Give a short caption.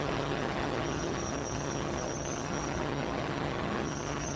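Homag BMG 512 five-axis CNC machining centre running on a wooden workpiece: a loud, steady, dense machine noise.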